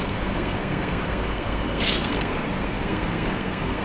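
Handfuls of soaked urad dal dropped into the steel drum of a three-stone wet grinder, giving short wet squishing splats, one about two seconds in, over a steady low hum.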